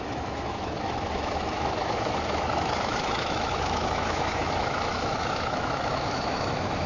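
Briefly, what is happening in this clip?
Class 31 diesel-electric locomotives running under power with their train.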